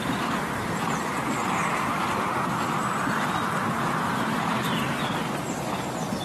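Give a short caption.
Horse's hooves striking the arena surface at a canter and over jumps, in irregular runs of sharp thuds.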